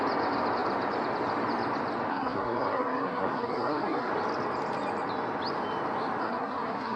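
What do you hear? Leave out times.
Boeing 777-200LR airliner's twin GE90 jet engines heard from the ground on approach: a steady distant rumbling hiss that fades slowly as the aircraft flies away. Small birds chirp throughout.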